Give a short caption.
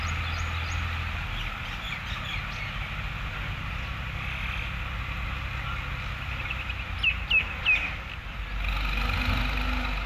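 Tractors running a little way off, a low steady engine hum, while tractor-trolleys tip their loads of soil; small birds chirp throughout.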